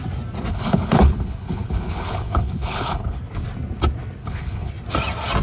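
Rubbing, rustling and clicking of wiring and plastic interior trim being handled and fed through the headliner, with one sharper knock about a second in.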